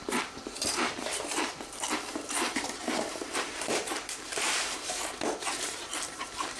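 Crunching of a Pringles crisp being chewed, with the clicks and taps of the Pringles cardboard tube being handled, and two sharper knocks about three and a half and five seconds in.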